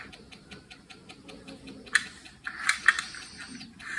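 Light clicks and ticks from a die-cast toy car with opening doors being handled: an even ticking about five times a second, then a sharp click about two seconds in and a cluster of louder clicks around three seconds in.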